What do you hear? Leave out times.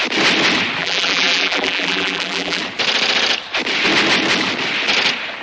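Rapid battle gunfire.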